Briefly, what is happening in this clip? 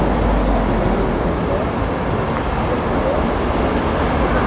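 Convoy of team support cars rolling past at low speed, steady engine and tyre noise.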